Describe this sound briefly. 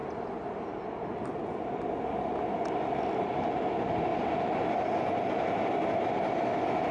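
REM Alstom Metropolis electric light-metro train passing by.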